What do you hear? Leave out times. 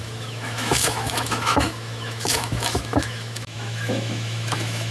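Large kitchen knife chopping green onions on a wooden log block.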